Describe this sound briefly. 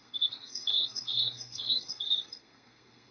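Small songbird calling.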